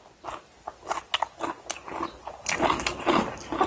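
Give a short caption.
A man eating rice noodles and green papaya salad by hand, chewing and smacking his lips close to the microphone.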